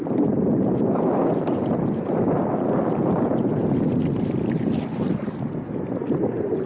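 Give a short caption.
Wind buffeting the microphone in gusts, with small waves slapping against the hull of a plastic kayak.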